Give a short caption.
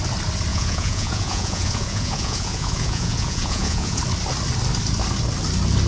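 Steady outdoor background noise: a constant high hiss over a low, uneven rumble, with no distinct events.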